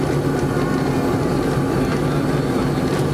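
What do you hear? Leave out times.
Jet airliner's engines running at takeoff power as heard inside the cabin during the takeoff roll: a loud, steady drone with a low hum over a rumble.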